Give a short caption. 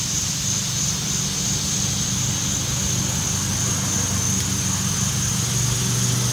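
Steady, high-pitched trilling of summer insects, with a low steady hum underneath and a few brief clicks.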